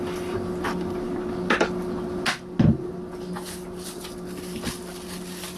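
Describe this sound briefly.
A few light knocks and clacks as a wire fruit basket and a wooden board are handled and set down on a kitchen counter, over a steady low hum.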